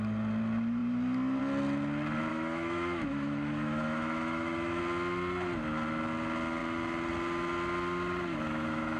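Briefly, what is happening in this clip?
Honda CB500 motorcycle engine at racing speed on track: the revs climb and drop sharply at each gear change several times.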